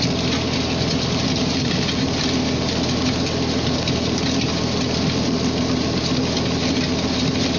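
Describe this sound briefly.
Ford 8N tractor's four-cylinder engine running steadily under load, pulling a rear box blade that scrapes and drags loose gravel with a continuous gritty hiss. The engine is running on a freshly fitted replacement carburetor.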